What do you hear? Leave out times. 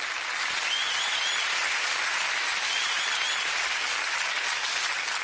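Studio audience applauding.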